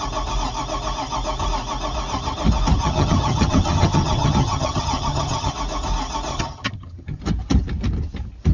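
A Stingray cuddy cabin boat's engine being cranked over by its starter without firing, for about seven seconds, then the cranking stops and a few clicks follow. It is the first start attempt after the boat sat in hurricane floodwater, and the engine turns over freely, not hydrolocked.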